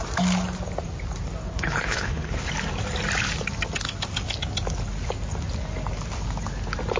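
Shallow muddy water sloshing and draining through a plastic basket as it is scooped and shaken, with small splashes and scattered clicks. Near the end, a cluster of clicks as the catch is tipped into a metal basin.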